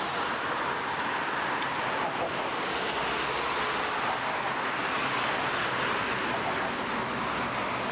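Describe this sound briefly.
Steady road traffic: cars driving along the bridge roadway just beside the walkway, a continuous rushing noise of tyres and engines.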